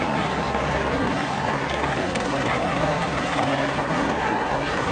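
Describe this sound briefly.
Light single-engine helicopter hovering with a load slung beneath it on a long line; its rotor and turbine run steadily at a constant pitch.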